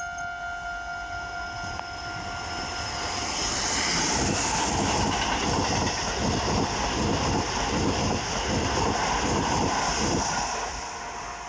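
Keisei 3000 series electric commuter train passing through a level crossing at speed, its wheels clattering rhythmically over the rail joints; the clatter swells about four seconds in and fades near the end. At the start the crossing's warning bell rings as a steady high tone.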